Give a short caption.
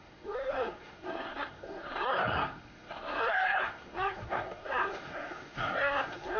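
Newborn Tibetan Terrier puppies squeaking and whimpering: a near-continuous string of short, high squeals that rise and fall in pitch, often overlapping.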